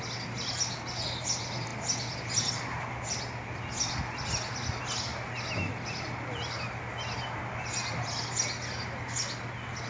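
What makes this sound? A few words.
chirping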